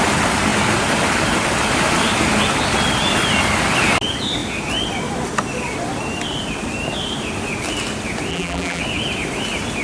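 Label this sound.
bird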